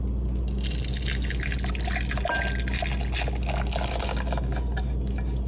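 Warm, frothy milk-and-pumpkin mixture poured from a saucepan into a glass bowl, splashing and dripping as a whisk scrapes it out of the pan. One sharp knock comes about two seconds in.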